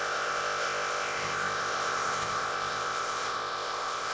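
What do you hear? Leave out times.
Electric hair clipper buzzing steadily as it trims a beard along the jaw and neck.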